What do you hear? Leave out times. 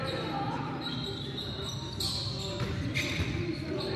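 Indoor basketball game on a wooden sports-hall floor: a basketball bouncing, short high sneaker squeaks and players' voices, all echoing in the large hall.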